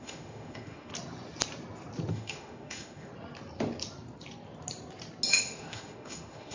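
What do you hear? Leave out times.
Eating sounds of people chewing pizza, with scattered light clicks, taps and knocks of a glass water bottle and other things being handled on a table.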